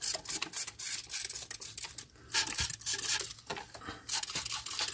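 Hand trigger spray bottle squirting WD-40 again and again onto salt-corroded reel parts: a quick run of short hissing spritzes, with a brief pause about two seconds in. The spritzes thin out near the end.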